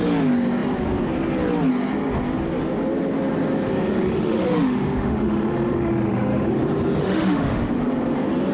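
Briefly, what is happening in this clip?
A pack of 410 winged sprint cars racing on a dirt oval: several V8 engines run at once, their pitch dropping and climbing as the drivers lift and get back on the throttle through the turn.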